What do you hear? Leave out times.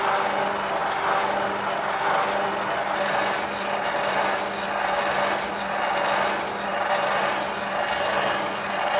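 Stepper and servo motors and 3D-printed parts of a motorised light machine running.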